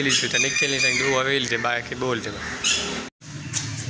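A man talking, with a chicken squawking in the background during the first second; the sound drops out completely for a moment about three seconds in.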